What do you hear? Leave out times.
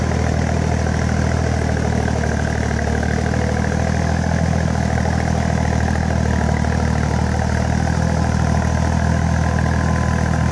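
Iseki 3510 tractor's diesel engine running steadily as it pulls a levelling board on cage wheels through a flooded paddy field.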